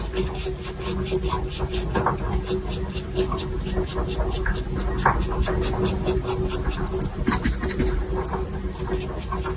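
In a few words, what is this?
blending brush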